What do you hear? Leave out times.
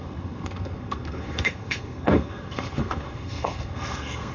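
Handling noises from a space heater's metal housing and parts: scattered sharp clicks and taps.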